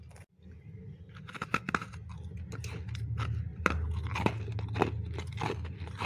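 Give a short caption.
Close-up chewing of refrozen freezer frost chunks: a dense run of crisp, irregular crunches.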